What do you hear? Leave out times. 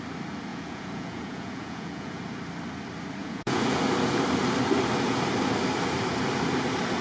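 Steady mechanical drone of running machinery.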